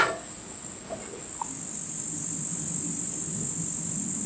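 Steady high-pitched trilling of an insect chorus, with a brief clatter right at the start; the trilling cuts off suddenly near the end.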